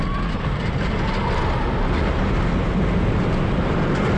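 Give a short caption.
Steel Curtain roller coaster recorded from the ride: a steady, loud rumble of the coaster train running on its track.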